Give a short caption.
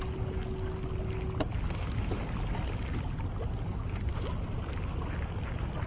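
A fishing boat on the water: a low steady hum.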